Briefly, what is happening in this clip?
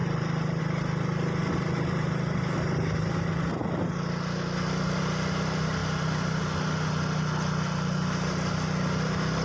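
Motorcycle engine running steadily while the bike is ridden along a road, a constant low hum heard from the rider's seat, with wind and road noise over it.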